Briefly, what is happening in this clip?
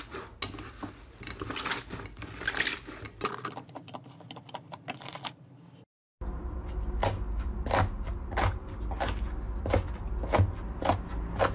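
Hands squeezing and kneading slime, making sticky crackling and popping. After a short break, hands press and squish slime packed with small foam beads, giving a rapid crisp crunching and clicking.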